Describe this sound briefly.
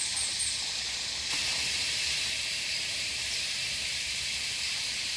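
Tropical forest ambience: a steady high hiss of insects.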